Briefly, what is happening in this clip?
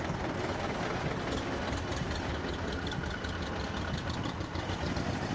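Vintage tractor engines chugging as the tractors drive past one after another.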